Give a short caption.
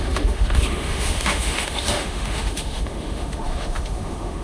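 Plastic clicks and taps of a battery-powered drip-irrigation water timer being handled and fitted onto a two-way plastic tap splitter, over a steady low rumble.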